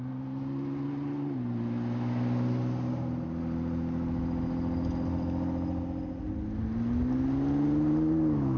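2019 Ford GT's twin-turbocharged EcoBoost V6 running as the car is driven. Its note steps down in pitch about one and a half seconds in and holds steady, then climbs for a second or so and drops back near the end.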